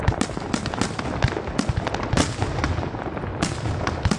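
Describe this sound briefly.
Fireworks display.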